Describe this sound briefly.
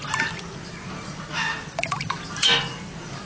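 Liquid dripping and pouring as red colouring runs in a thin stream from a glass bottle into a steel bowl of batter, with small scattered clicks.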